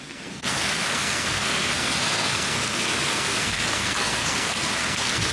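Steady rain falling at night. For about a second it is heard faintly through a closed sliding glass door, then it turns suddenly much louder as the door opens onto the balcony.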